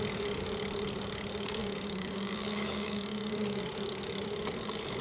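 A bicycle rolling along a paved path, heard from a microphone on its frame: a steady hum with two low held tones over tyre and wind noise, with a faint tick about one and a half seconds in.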